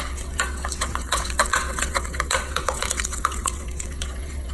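Metal spoon stirring melted butter sauce in a glass Pyrex measuring cup, clinking and tapping against the glass in quick, irregular strokes.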